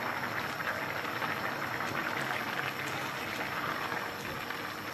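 Rice and chicken pulao boiling in an open steel pot, a dense crackling of many small bubbles bursting as the stock cooks down into the rice.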